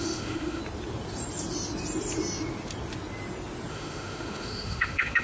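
Small birds chirping faintly with high, rising-and-falling calls over a low background hum, then four sharp, loud clicks in quick succession near the end.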